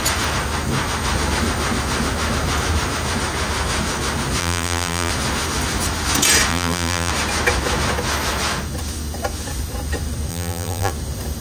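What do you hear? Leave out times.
Hands rubbing and handling blue tape on a sheet-steel headlight bucket at a metal workbench, a steady scuffing broken by a few sharp clicks of tools or parts touching the bench.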